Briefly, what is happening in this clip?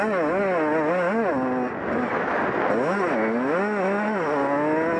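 Honda CR125 125cc two-stroke single-cylinder motocross engine heard up close from the rider's helmet, revving up and falling back over and over as the throttle is worked through the corners. The pitch drops suddenly a couple of times as it changes gear.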